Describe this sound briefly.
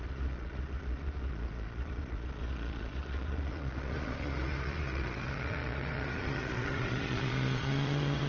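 Snowmobile engine idling steadily.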